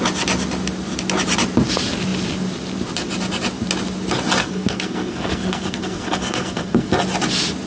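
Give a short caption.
Sharpie permanent marker scratching across paper while a line of small cursive lettering is written, a quick run of short strokes. A low steady hum runs underneath.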